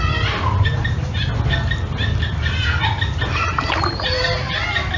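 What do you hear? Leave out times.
A group of ducklings peeping, many short high calls overlapping one another, over a steady low hum.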